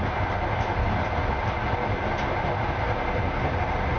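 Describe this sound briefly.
Passenger train running at speed.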